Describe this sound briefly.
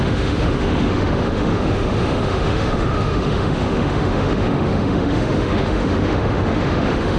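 Honda Wave underbone motorcycle's single-cylinder four-stroke engine running steadily at high revs, heard from the rider's seat.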